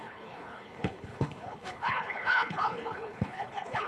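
Two sharp thuds of a football being kicked about a second in, a third of a second apart, the second the louder, followed by children shouting and calling on the pitch.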